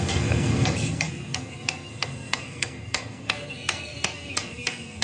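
Light metal-on-metal taps, about three a second, as parts of a steel press-tool die set are knocked into place by hand.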